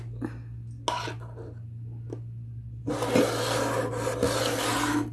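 A few knocks, then about two seconds of steady rubbing or scraping noise, over a constant low hum.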